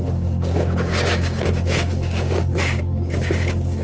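Soft rustling and rubbing as a thick foam-rubber pad is pushed and pressed down into a sewn seat cover, in several brief scuffs, over a faint steady low hum.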